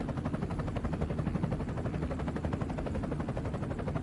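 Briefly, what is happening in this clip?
Mil Mi-17 twin-turbine military helicopter running on the ground with its main rotor turning, a loud, rapid, steady beating of the blades over engine noise.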